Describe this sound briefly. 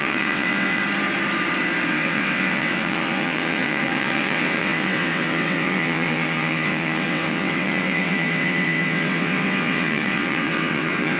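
Lionel O-gauge model freight train rolling past on the layout track: a steady hum and rumble of the cars' wheels on the rails.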